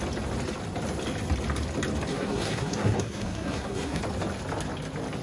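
Steady rush and splash of hose water pouring from a metal rain-gutter downspout into the fill opening of a 275-gallon IBC tote, with a few knocks as the downspout is bent down by hand.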